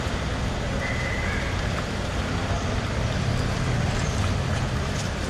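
Steady outdoor street noise, a low rumble of traffic with an even hiss over it.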